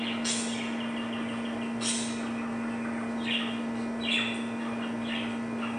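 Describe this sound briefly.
Budgerigars chirping.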